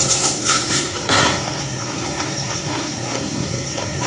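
Silicone spatula stirring sugar into hot milk in a nonstick pan: a few soft scraping strokes, then a sharp knock a little over half a second in, over a steady low hum.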